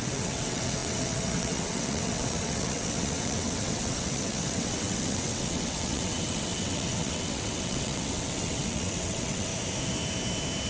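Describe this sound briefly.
Steady jet-aircraft noise around a parked Boeing 777-300ER waiting for pushback: a constant whine with a low rumble beneath it and a few faint high tones, unchanging throughout.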